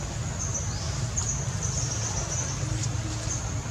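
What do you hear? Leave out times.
Insects trilling high and thin.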